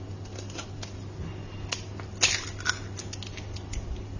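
A hen's egg being cracked on the rim of a stainless-steel mixer jar and broken into rice batter: a few light taps, then a sharper crack about two and a half seconds in.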